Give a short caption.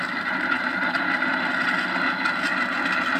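Steady running noise of a go-kart travelling fast down an asphalt road, heard from on board the kart, unbroken throughout.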